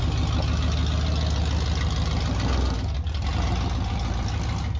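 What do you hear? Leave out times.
Small-block Chevy V8 in a 1970 Camaro race car running loud and steady with a deep low note.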